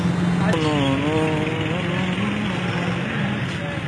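A motor vehicle engine running steadily close by, a low hum. About a second in, a person's voice rises over it briefly.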